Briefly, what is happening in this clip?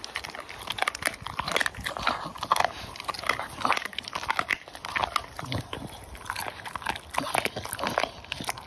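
Staffordshire bull terrier puppy gnawing a raw pork trotter: a steady, uneven run of wet crunches, clicks and smacks as it chews.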